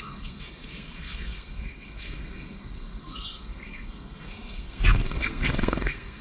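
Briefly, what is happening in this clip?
Small birds chirping and calling in short scattered notes over a steady high-pitched background drone.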